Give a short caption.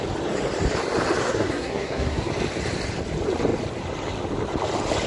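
Shallow surf washing up over wet sand and drawing back, a steady foamy rush, with wind buffeting the microphone.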